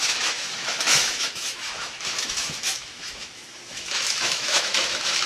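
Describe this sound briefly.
Plastic packaging bags rustling and crinkling as wrapped model-plane parts are handled and moved in a styrofoam box.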